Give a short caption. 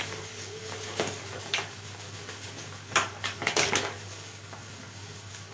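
Dry granules poured from a crinkling plastic bag into a plastic storage canister: a low, steady rustle with scattered small clicks.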